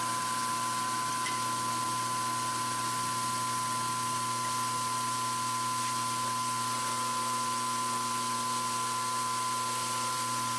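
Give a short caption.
Milling machine spindle driving a roughing end mill through 1144 stressproof steel under flood coolant: a steady motor whine with cutting noise.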